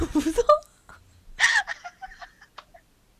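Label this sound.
laughter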